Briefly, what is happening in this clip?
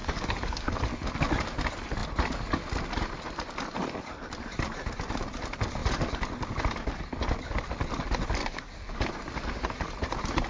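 2018 Santa Cruz V10 downhill mountain bike ridden fast over roots and rocks: tyres rumbling on the dirt and the bike rattling with many small knocks and clatters, with a steady low rumble underneath.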